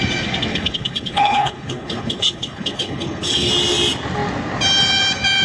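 Truck horns sounding during a truck parade: a quick run of short toots, then longer held blasts, over passing traffic. The horn stops abruptly near the end.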